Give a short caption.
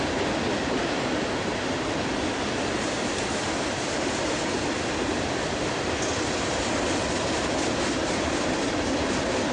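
Freight train cars rolling past: a steady rumble and rattle of steel wheels on the rails.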